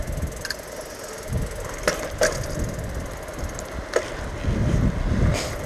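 Bicycle being ridden on a city street: uneven low rumbling of wind on the microphone over steady road noise, with four or five sharp clicks and rattles from the bike.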